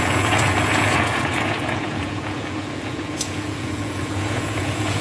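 Chicken adobo simmering in its vinegar sauce in a nonstick wok, a steady crackling bubble over a low hum.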